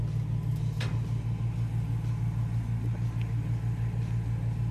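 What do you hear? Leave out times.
Reach-in beer cooler's refrigeration unit running close to the microphone: a steady low hum with a fast flutter. A few light clicks are heard along the way.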